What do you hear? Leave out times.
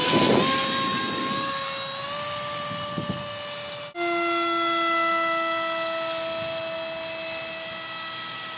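Electric RC plane in flight: the Grayson Super Megajet v2 brushless motor on 3S and its 6x4 prop give a steady high whine.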